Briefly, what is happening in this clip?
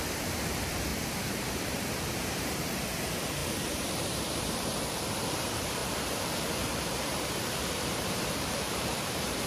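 Artificial waterfall.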